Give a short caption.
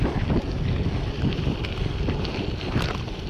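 Mountain bike ridden along a rough dirt trail: wind buffeting the microphone, with tyre noise and a constant scatter of knocks and rattles from the bike over bumps.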